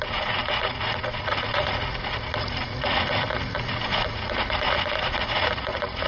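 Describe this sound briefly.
BMW R1200GS boxer-twin engine running under way.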